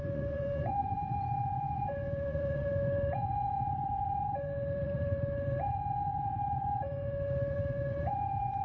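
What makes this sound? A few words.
level crossing alarm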